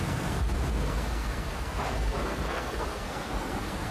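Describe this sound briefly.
Heavy rain in a storm: a steady rushing hiss.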